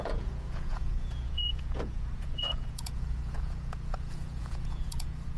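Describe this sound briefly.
A car driving slowly, heard as a steady low road rumble.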